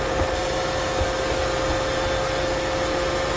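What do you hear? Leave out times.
iRobot Roomba 530 robot vacuum running.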